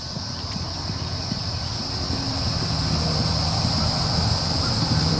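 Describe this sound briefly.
Steady chorus of insects, a continuous high-pitched buzz, over a low steady hum.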